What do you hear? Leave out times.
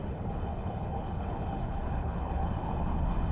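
Steady low outdoor background rumble and hiss.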